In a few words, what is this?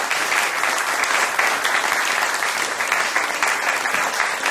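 applause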